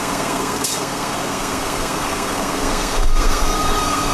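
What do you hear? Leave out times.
Workshop air compressor running steadily, its hum slowly growing louder.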